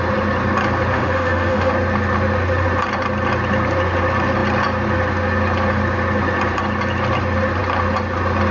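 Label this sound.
drill press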